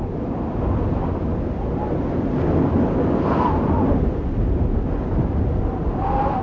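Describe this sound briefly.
Steady low rumbling noise.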